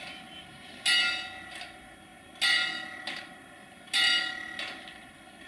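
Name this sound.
bell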